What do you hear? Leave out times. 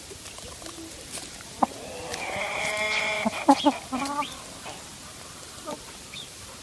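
Black Australorp chickens clucking quietly while they forage.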